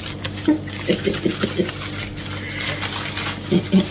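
Packaging crinkling and rustling in short crackles as items are handled, with a few quiet murmured vocal sounds about a second in and again near the end.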